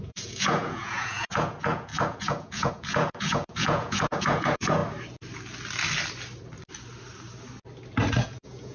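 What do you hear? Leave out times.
Chef's knife slicing an onion on a bamboo cutting board.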